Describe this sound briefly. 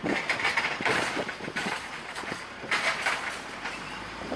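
Sterling Condor garbage truck with a Heil Formula 7000 automated side-loader body: a run of sharp knocks and clatters as the arm sets the emptied recycling cart back down at the curb.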